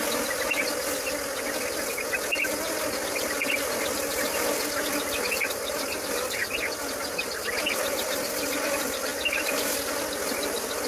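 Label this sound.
honeybees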